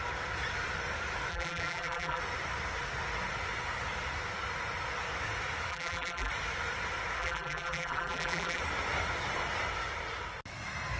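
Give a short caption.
Trains passing close by, in short clips cut one after another. First a freight train of hopper wagons rolls past with a steady noise of wheels on rail.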